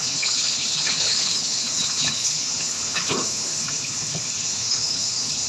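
Chicken and potato curry frying in ghee and yogurt masala, with a steady sizzle and a few soft knocks of a wooden spatula against the pot as it is stirred.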